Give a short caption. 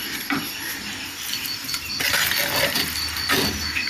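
Wooden spoon scraping and knocking against clay cooking pots as food is served.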